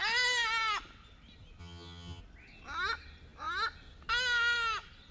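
Goats bleating: two long, even calls about four seconds apart, with shorter rising bleats between them, repeating in a regular pattern.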